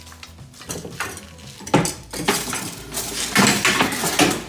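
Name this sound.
metal clatter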